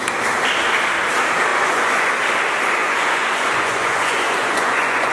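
Audience applauding, a steady patter of many hands clapping, starting with a few separate sharp claps.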